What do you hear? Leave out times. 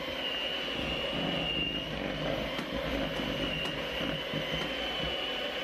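Russell Hobbs electric hand mixer running, its beaters whisking cake batter in a plastic bowl.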